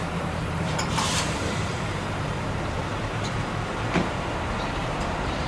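Vehicle engines running with road traffic noise: a steady low hum under an even background rush, with a couple of brief knocks about a second in and about four seconds in.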